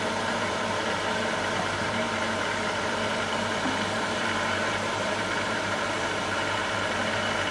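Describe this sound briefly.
Electric tahini mill grinding sesame seeds.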